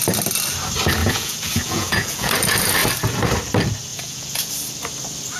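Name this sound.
objects on workbench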